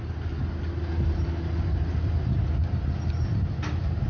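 Vehicle engine running steadily, a low rumble, with a short click near the end.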